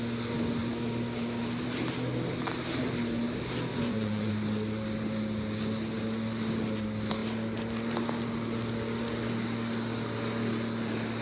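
Jet ski engine running steadily at speed, its drone dropping slightly in pitch about four seconds in and then holding, with wind buffeting the microphone and water rushing past the hull.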